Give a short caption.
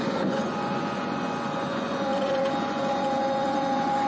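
JCB 3DX backhoe loader's diesel engine running under load, with a steady whine from its hydraulics, as the backhoe arm and stabilizer legs move the raised machine toward the truck bed.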